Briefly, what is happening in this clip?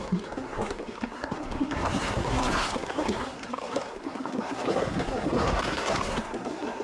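River water rushing and splashing, in uneven surges with no steady rhythm.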